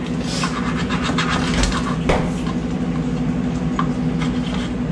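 A knife cutting raw chicken wings apart on a plastic cutting board, scraping and scratching, with a sharp click a little past two seconds in. A steady low hum runs underneath.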